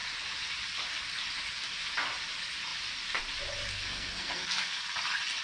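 Tilapia frying in hot cooking oil in a pan: a steady sizzle with a few short crackles.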